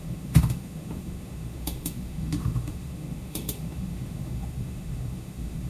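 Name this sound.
computer keyboard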